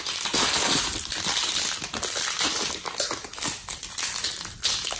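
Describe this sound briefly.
Clear plastic wrappers crinkling and crackling as clay is squeezed out of them, with plastic containers of glitter being handled and tipped.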